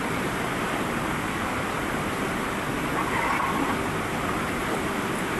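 Steady outdoor ambient hiss, with a brief louder swell about three and a half seconds in.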